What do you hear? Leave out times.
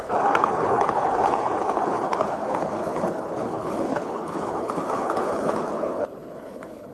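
Skateboard wheels rolling over rough concrete, a continuous rumbling roll.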